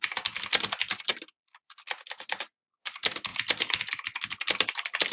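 Fast typing on a clicky computer keyboard: a quick run of keystrokes, a short gap with a few scattered strokes, then a second longer run.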